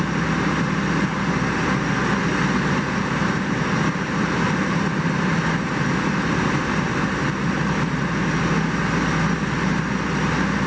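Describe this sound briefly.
Heavy diesel engine of a Cometto self-propelled modular transporter running steadily with a low hum.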